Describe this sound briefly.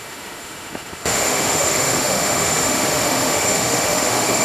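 Sikorsky CH-53E Super Stallion heavy-lift helicopter's rotors and three turboshaft engines: a loud, steady wash of rotor noise as it hovers low over water to dip its water bucket.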